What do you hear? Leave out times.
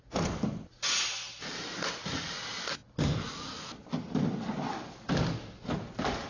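Cordless drill-driver backing out the Torx screws of a car's plastic underbody panel, in short runs one after another, several cutting off abruptly.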